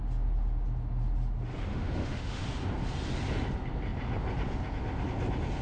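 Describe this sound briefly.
A pilot boat running at speed, its engines giving a steady low drone.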